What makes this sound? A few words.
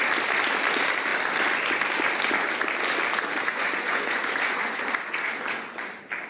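applause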